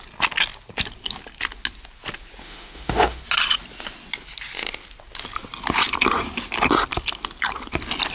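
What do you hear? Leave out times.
A person chewing a meal of noodles and fried chicken close to the microphone, with many short, irregular mouth smacks and crunches.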